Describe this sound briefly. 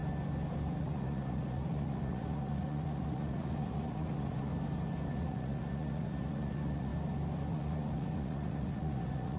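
Ferry boat's engine running at a steady cruising speed, a loud low drone with a faint constant whine over it, mixed with water rushing and splashing along the hull.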